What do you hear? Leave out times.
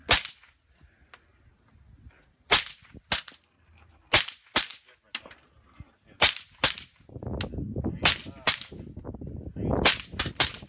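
Suppressed AR-15-style rifle fired semi-automatically.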